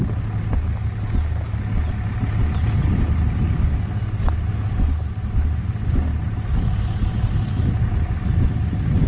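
Motor vehicle driving slowly along a rough dirt track: a steady low engine and drivetrain rumble with a faint steady whine above it.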